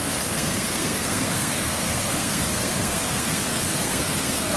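Waterfall cascading over rocks close by: a steady, loud rush of white water.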